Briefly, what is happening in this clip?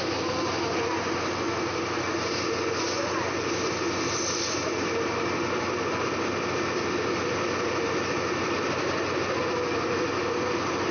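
Diesel-electric locomotive idling at a standstill, a loud steady engine drone with a held low hum.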